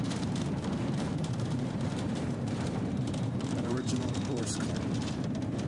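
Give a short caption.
1898 Brownell streetcar running along its track: a steady rumble of the moving car, with frequent short clicks and rattles.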